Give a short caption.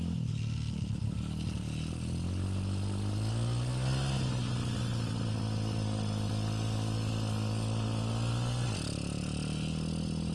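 Motorcycle engine running under way.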